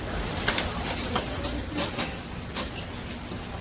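Chalk writing on a chalkboard: a series of faint, irregularly spaced ticks and taps as the chalk strikes and drags across the board.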